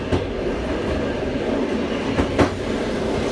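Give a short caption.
Train running at speed: a steady rumble of wheels on rail.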